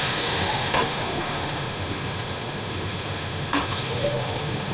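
Besan-batter-coated bread slice sizzling as it fries on a hot nonstick tawa. The sizzle fades over the first couple of seconds, with two light clicks, about a second in and near four seconds.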